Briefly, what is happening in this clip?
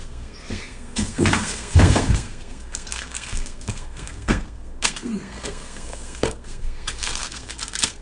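Plastic shrink-wrap crinkling and tearing as it is pulled off a sealed trading-card box, with irregular knocks and rustles of the cardboard box being handled.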